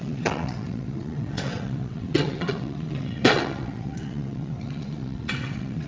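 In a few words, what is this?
weight plate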